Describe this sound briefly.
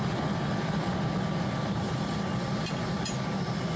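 Homemade foundry furnace running under forced air from an electric blower: a steady low drone with a constant thin whine above it.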